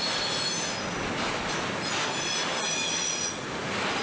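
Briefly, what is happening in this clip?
Container freight trains passing on a curved track: steel wheels squealing in high tones and clattering over the rails.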